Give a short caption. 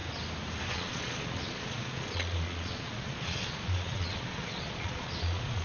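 A steady, high-pitched chorus of insects droning without a break, with faint short chirps above it and a few soft low thuds.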